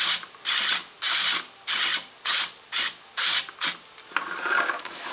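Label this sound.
toy robot motor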